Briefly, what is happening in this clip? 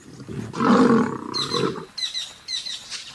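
Male lions fighting.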